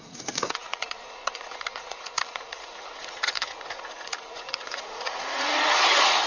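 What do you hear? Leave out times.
Screwdriver prying staples and cutting tape on a cardboard box: a run of sharp, scattered metallic clicks and ticks.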